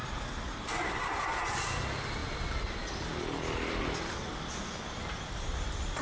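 Street traffic: vehicle engines running with a steady low rumble, and a louder engine sound that starts suddenly about a second in and fades over the next second.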